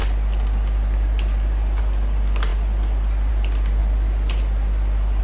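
Computer keyboard being typed on: irregular, spaced-out key clicks over a steady low hum.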